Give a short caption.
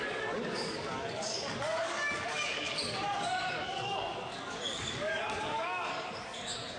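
Many voices of a gym crowd and players talking and calling out, echoing in the large hall, with a basketball bouncing on the hardwood court.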